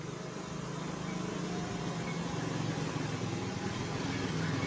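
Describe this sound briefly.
Motorcycle engine running with a steady low hum that grows gradually louder as the bike draws near.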